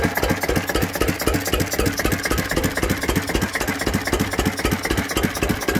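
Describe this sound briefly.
McDonald Type C single-cylinder diesel stationary engine running steadily on its first run, with a regular, even firing beat.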